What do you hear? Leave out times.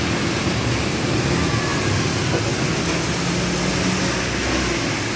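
Steady, even background noise indoors: rain falling on the building, with wall-mounted fans running.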